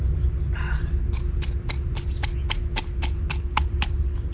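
Chili peppers being pounded to crush them, a steady knocking of about three to four strokes a second that starts a little over a second in.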